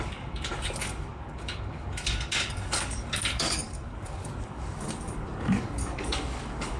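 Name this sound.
keys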